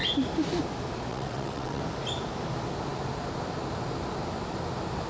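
Steady background hum and hiss of the room. Two brief voice-like sounds come about half a second in, and a faint short chirp a little after two seconds.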